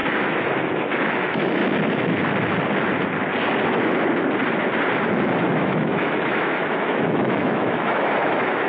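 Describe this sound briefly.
Dense, continuous battle gunfire: machine-gun and rifle shots running together into an unbroken rattle.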